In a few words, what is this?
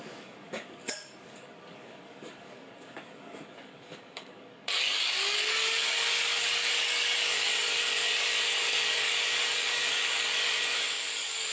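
angle grinder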